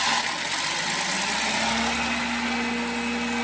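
Old farm blower's engine running just after being started, with the big fan rushing air. A steady engine hum firms up about two seconds in.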